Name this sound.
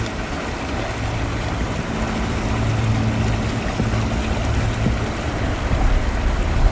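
background noise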